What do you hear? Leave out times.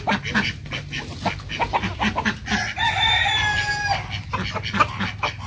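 A flock of backyard chickens clucking busily around their feeder.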